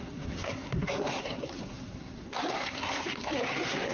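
A pike thrashing and splashing in a landing net at the side of the boat, loudest in the second half, with a sharp knock about a second in. A steady low hum runs underneath.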